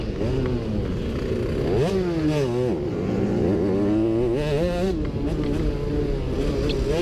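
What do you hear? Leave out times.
Motocross bike engine, heard from a camera mounted on the bike, revving up and falling away again and again as the rider works the throttle and changes gear on a dirt track.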